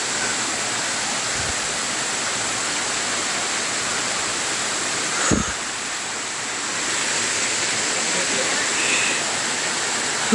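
Steady rush of a rocky mountain stream and waterfall pouring over boulders, an even wash of water noise. A short thump about five seconds in, and a brief voice near the end.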